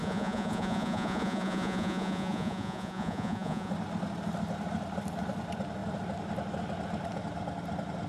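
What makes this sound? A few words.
truck engine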